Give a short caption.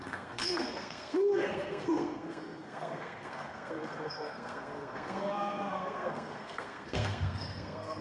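Table tennis ball clicking off paddles and the table in rallies: sharp, irregularly spaced ticks over a steady background of many people talking.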